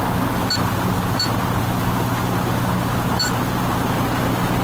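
Four short, high-pitched beeps at uneven intervals from an HP Pavilion dv7-2206TX laptop's hard drive, not its speakers. The beeping is the sign of a failing hard drive.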